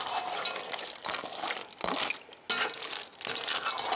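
Stirring penne pasta into broth in a pot: a utensil scraping through the pasta and clinking against the pot several times, roughly once or twice a second.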